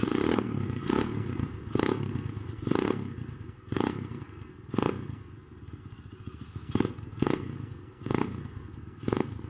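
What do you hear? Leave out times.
SSR pit bike's single-cylinder four-stroke engine, run up right after an oil change.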